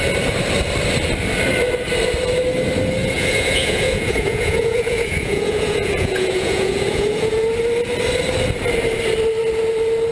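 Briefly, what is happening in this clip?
Electric go-kart motor whining from on board the kart, its pitch rising and falling as the kart speeds up and slows through the corners, over steady tyre and wind noise.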